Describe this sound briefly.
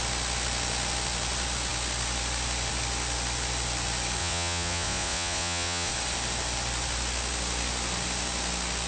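Steady low drone of the natural gas compressor station's engines.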